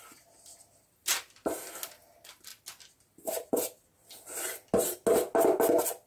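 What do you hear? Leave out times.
A metal spoon scraping and knocking against a stainless steel mixing bowl as thick crispbread dough is scraped out. It comes in several quick clattering runs with the bowl ringing briefly, separated by quiet pauses.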